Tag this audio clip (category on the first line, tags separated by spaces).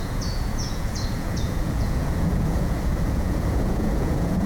Soundscapes > Nature
phenological-recording natural-soundscape nature raspberry-pi soundscape